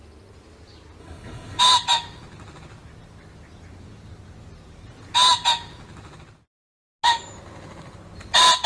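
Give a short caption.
Pheasant calling.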